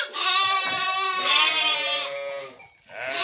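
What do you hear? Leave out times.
A flock of sheep and lambs bleating, one long wavering call after another, often overlapping, with short gaps between them.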